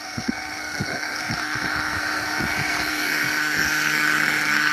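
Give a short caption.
A RedCat Earthquake 3.5 RC truck's 3.5cc two-stroke nitro engine runs at high revs as the truck is driven, with several quick throttle blips.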